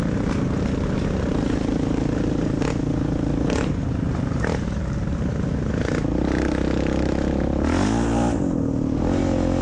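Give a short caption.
Sport quad ATV engine running steadily under way on a trail, its pitch changing several times. Occasional sharp clicks and knocks sound over it.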